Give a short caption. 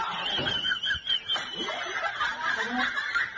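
People snickering and laughing, with short, overlapping bursts of laughter.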